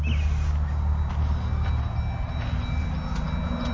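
Jeep Wrangler JL's engine idling with a steady, even low rumble, with a few faint light ticks over it.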